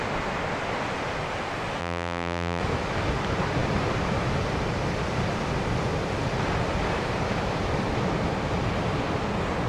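Atlantic surf washing onto the beach in a steady roar of noise, with wind rumbling on the microphone.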